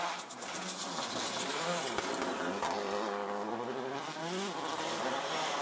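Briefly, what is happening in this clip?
Citroën C4 WRC rally car's turbocharged four-cylinder engine revving hard, its pitch climbing and dropping again and again through the gear changes as it passes at speed on loose gravel. The tyres scrabble on the stones throughout.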